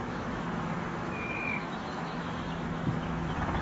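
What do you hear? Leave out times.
Small birds chirping in short, repeated trills over a steady background hum, with a few faint knocks and rustles.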